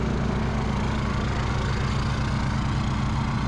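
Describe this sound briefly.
Honda EU2200i and EU3200i inverter generators running together in parallel, loaded by halogen work lights.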